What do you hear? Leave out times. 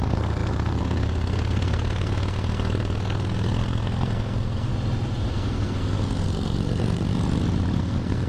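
Harley-Davidson Heritage Softail's V-twin engine running steadily at highway cruising speed, heard from a camera mounted on the bike with wind rushing past.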